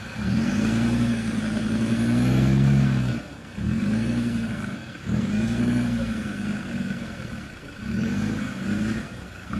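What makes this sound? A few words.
engine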